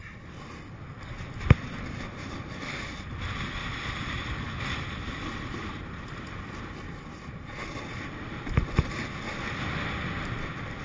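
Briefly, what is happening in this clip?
Snowboard sliding and carving on firm spring snow: a steady scraping hiss that rises and falls through the turns, broken by occasional short, sharp knocks.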